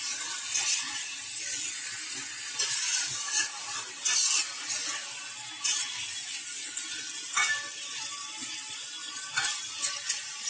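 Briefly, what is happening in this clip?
A flat metal spatula scrapes and knocks against a wok-shaped pan, stirring spiced chicken and potatoes that sizzle in mustard oil. About a dozen sharp, irregular scrapes sound over a steady low sizzle: this is the kosha stage, the slow, fairly dry frying of the masala-coated chicken.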